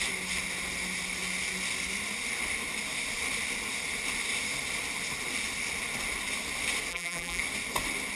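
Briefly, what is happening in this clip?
Jet ski engine running under way over a steady rush of wind and water.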